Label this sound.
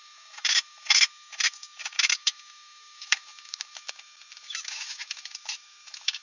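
workshop handling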